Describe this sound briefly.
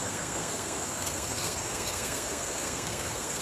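Steady chorus of insects, a continuous high shrill.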